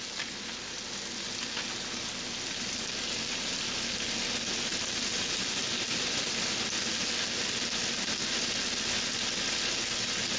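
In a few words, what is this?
frying pan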